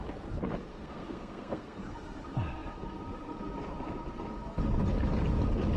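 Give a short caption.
Mountain bike riding down a rough trail: tyre noise on dirt and rock, with scattered knocks and rattles.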